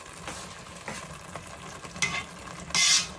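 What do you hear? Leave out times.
A utensil stirring thick stew in a stainless steel pot over a quiet, steady simmer, with a few short knocks and scrapes of the utensil against the pot.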